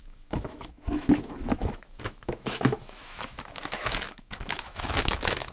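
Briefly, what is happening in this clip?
Plastic motherboard packaging crinkling and rustling as it is handled.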